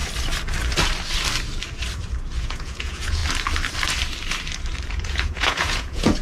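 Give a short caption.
Plastic mailer packaging crinkling and tearing as it is pulled open by hand.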